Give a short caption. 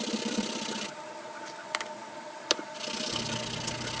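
Wooden handle of a carpenter's square rubbed back and forth by hand on a sheet of sandpaper, a dry scratchy rasping as old paint is sanded out of the wood grain.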